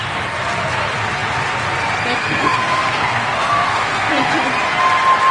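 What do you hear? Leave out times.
Large audience applauding with scattered cheers and whoops.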